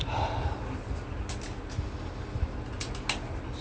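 Light handling noises of small gear: a short rattle of a pellet tin near the start, then a few sharp clicks, two close together near the end, as the air rifle is handled.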